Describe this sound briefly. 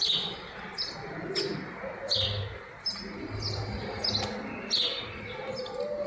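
Small birds chirping.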